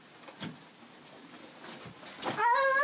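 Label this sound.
toddler voice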